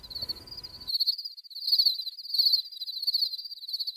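A high-pitched, insect-like trilling chirp that swells and fades in waves about every 0.7 seconds. A faint low background hiss underneath cuts off about a second in.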